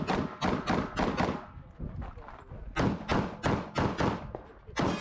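Rapid pistol fire from a competitor's Limited-division handgun: a fast string of about six shots, a pause of about a second and a half, then about five more. Near the end two more shots come, the first followed by a ringing like a hit steel target.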